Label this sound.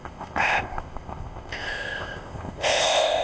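person exhaling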